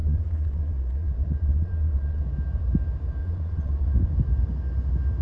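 A consist of CN GE Evolution-series (GEVO) diesel locomotives running light on the approach, a steady deep engine rumble with scattered low knocks. A faint high steady whine sits over it through the middle.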